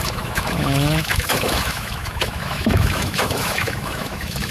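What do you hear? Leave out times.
Scattered sharp knocks and clatter, about half a dozen, over a steady low rumble, as when working on a small boat on the water.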